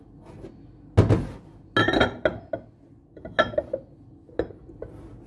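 A cut-glass bowl knocking and clinking against a stainless-steel surface as it is handled, with several sharp knocks, some leaving a brief glassy ring.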